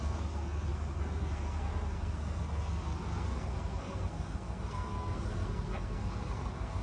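Steady low rumble of a fire-department engine running, under a broad hiss of water spraying from a fire hose onto a burning boat. The rumble eases slightly about halfway through.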